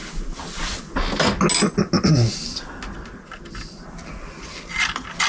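Metal clinks and rattles of an aquastat relay and its steel case being handled, with a sharp ringing clink about two seconds in and a few light clicks near the end.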